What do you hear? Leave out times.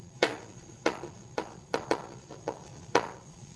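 Pen tip tapping against an interactive whiteboard while a word is handwritten: about eight sharp, irregularly spaced taps.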